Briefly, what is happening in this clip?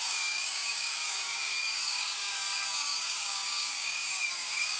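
Makita 40V HS009G 235 mm cordless circular saw ripping along a long board of 45 mm thick pine at full cutting depth, its motor whine wavering slowly in pitch as the load changes.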